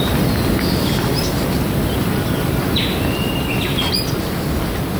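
Forest ambience: a steady, low background hiss with a few short bird calls. The clearest call comes about three seconds in, a falling high note that turns into a short held whistle, and a brief call follows about a second later.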